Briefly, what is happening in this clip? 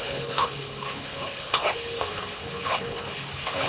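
A metal ladle stirs and scrapes lemongrass, chillies and garlic frying in hot oil in a nonstick frying pan.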